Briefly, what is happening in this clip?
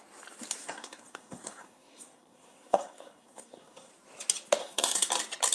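Kitchen utensil clinking and scraping against cookware while a dish of cream, milk, courgettes and ravioli is being mixed.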